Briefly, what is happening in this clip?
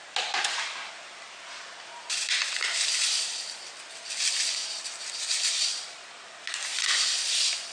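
Kitchen food-preparation handling sounds.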